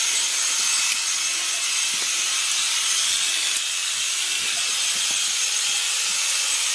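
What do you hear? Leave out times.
Shears cutting through a sheep's fleece: a steady, noisy cutting sound with a constant high whine underneath and a few faint knocks.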